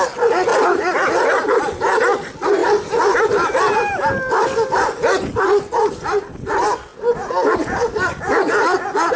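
Kangal shepherd dog barking over and over in quick succession. About three and a half seconds in there is a single falling whine.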